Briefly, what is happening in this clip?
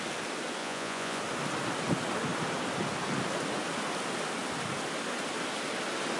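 Steady, even hiss of outdoor background noise.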